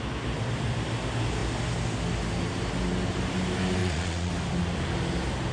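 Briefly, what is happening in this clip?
A road vehicle's engine running with traffic and road noise.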